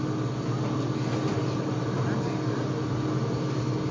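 Excavator's diesel engine running steadily, a constant low hum with an even tone and no changes in speed.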